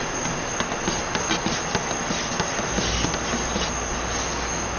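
Wooden paint stick stirring thick metallic-flake base coat in a metal quart can, making irregular small clicks and scrapes against the can. A steady high cricket trill runs behind it.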